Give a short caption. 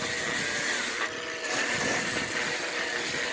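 Ryobi adjustable-speed right-angle tool spinning a red bristle brush against cedar logs, a steady motor tone under the hiss of bristles scouring the wood.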